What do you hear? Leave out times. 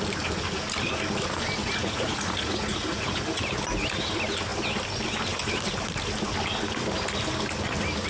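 Scattered small clicks and taps over a steady faint outdoor background.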